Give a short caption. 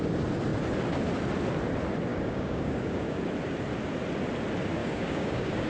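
Ocean waves breaking and washing over a rocky, pebbly shore.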